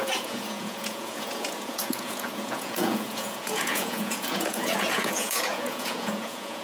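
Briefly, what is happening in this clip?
Small plastic parts of a portable neck fan being handled and pried apart: scattered sharp clicks and taps with quieter handling noise between.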